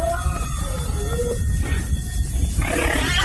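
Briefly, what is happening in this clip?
Film monster growling in a series of wavering calls.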